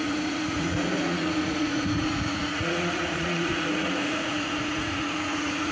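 Electric heat gun running steadily, its fan blowing with a constant hum, as it heats PVC wiring conduit to soften it.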